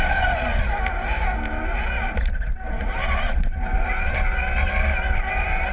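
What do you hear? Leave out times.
Radio-controlled truck's motor and gears whining from on board as it drives through snow, the pitch wavering with the throttle and dipping out briefly a few times. A heavy low rumble of the chassis shaking sits underneath.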